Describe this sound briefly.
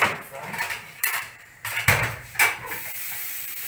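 A spoon knocks against a cooking pot several times while the almond-flour and psyllium thickener is added to the harira soup.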